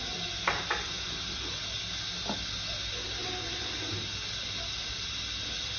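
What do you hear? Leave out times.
Steady hiss of a pot boiling on a portable gas stove, with about eight short clinks and scrapes of utensils against the pot and a ceramic bowl.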